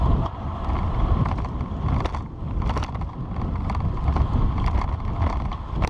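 Wind buffeting the microphone of a handlebar-mounted camera on a road bike at speed, with rumbling tyre and road noise and a few sharp knocks near the middle and near the end.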